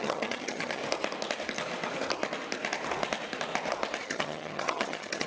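Many tap shoes striking wooden tap boards and the floor at once, a fast, dense clatter of overlapping metal taps from a group of dancers.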